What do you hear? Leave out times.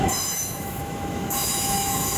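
Southeastern electric multiple unit pulling out of the station: a motor whine rising slowly in pitch as it gathers speed.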